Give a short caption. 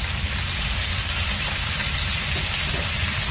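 Cubed squash sizzling in a wok with sautéed onion, stirred with a wooden spatula that knocks against the pan now and then over a steady frying hiss.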